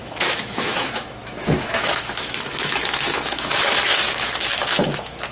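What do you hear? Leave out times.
Clear plastic packaging bags crinkling as they are handled and pulled open, with a few light knocks.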